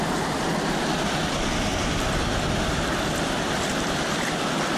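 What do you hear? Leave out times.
Steady rush of river water flowing out below a dam, heard as an even wash, with some wind buffeting the microphone.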